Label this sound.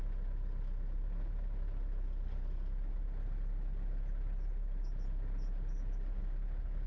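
truck engine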